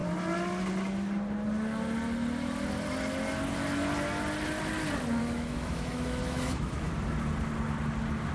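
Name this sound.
car engine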